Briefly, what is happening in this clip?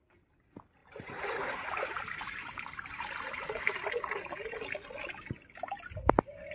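Water trickling and splashing off a clump of water hyacinth as it is pulled up out of a pond.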